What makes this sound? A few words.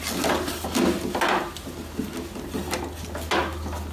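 metal handling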